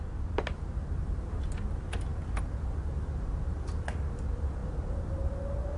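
Bicycle lock clicking as it is handled and latched: about eight sharp clicks, some in quick pairs, over a steady low rumble. A faint tone comes in about halfway through and slowly rises.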